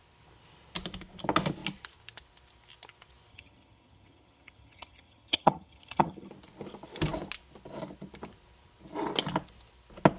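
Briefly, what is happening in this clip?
Handheld propane torch on a blue cylinder burning with a steady hissing rush and a thin whistle.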